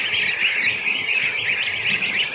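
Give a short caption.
A large flock of goslings peeping all together: a dense, unbroken chorus of shrill, high peeps from hundreds of young birds.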